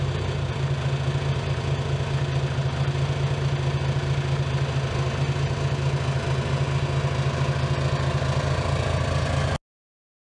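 Mercedes OM606 3.0-litre straight-six turbodiesel, on its freshly fitted and timed Dieselmeken mechanical fuel pump, idling steadily after a rev. The sound cuts off suddenly about nine and a half seconds in.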